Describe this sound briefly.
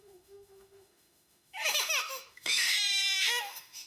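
Baby crying: a faint whimper.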